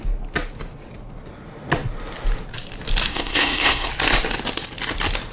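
Foil wrapper of a 2021 Bowman's Best baseball card pack being torn open and crinkled by hand. It starts about two seconds in after a few light clicks, is loudest around the middle, and eases off near the end.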